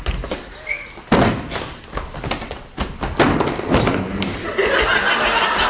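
Metal-legged chairs being picked up and set down on a stage floor: several separate thuds and knocks, the loudest about a second in.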